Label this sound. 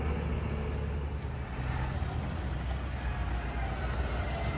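diesel engine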